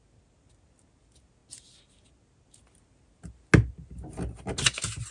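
Paper being handled: a sharp knock about three and a half seconds in, then a couple of seconds of paper crinkling and rustling.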